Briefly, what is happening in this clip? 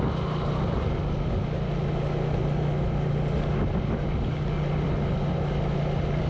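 Small motorcycle engine running steadily at cruising speed, heard from on the moving bike, with wind and road noise.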